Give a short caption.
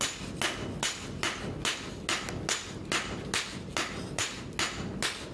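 Hammer blows on a red-hot leaf-spring steel cleaver blade lying on a steel post anvil.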